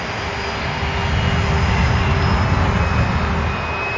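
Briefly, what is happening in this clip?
Radio-controlled model Corsair flying overhead, its motor and propeller making a steady drone.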